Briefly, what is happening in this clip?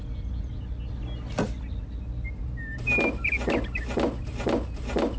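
Light clacks of small drink cans being set down into a plastic toy train wagon: scattered taps.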